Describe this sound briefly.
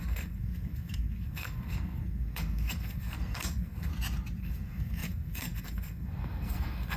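1993 Skybox Return of Superman trading cards being handled and flipped through by hand: scattered soft clicks and rustles of card against card, over a low steady hum.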